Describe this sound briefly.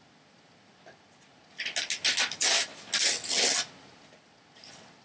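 Rustling and rubbing handling noises in short bursts.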